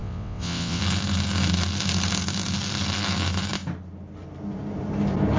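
Electric arc welding on steel: a loud crackling sizzle with a steady electrical hum under it for about three seconds, cutting off suddenly as the arc is broken. After a short lull a quieter steady hum comes back near the end.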